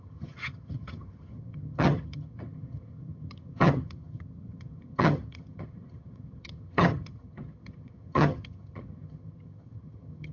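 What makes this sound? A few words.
door lock actuator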